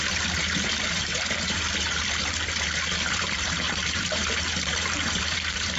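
Water from a garden fountain pouring steadily over a ledge and splashing into the basin below, with a faint low steady hum underneath; the flow starts to fade near the end.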